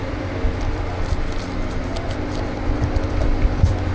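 Microfibre cloth rubbing and patting over a GoPro camera body: faint scattered scuffs and light clicks, with a single louder soft knock near the end.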